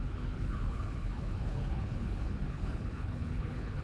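Street traffic noise dominated by passing motorbikes, a steady hum with faint voices of people nearby.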